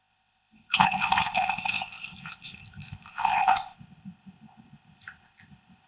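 Liquid being poured and splashing into a bowl in the kitchen. It starts suddenly about half a second in and fades, with a second short splash near the middle.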